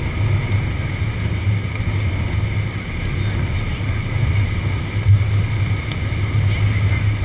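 Wind buffeting an action camera's microphone, a steady low rumble, with one brief thump about five seconds in.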